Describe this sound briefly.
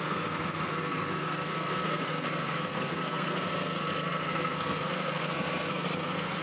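1957 Kiekhaefer Mercury Mark 75 straight-six two-stroke outboard motor running at a steady, unchanging pitch.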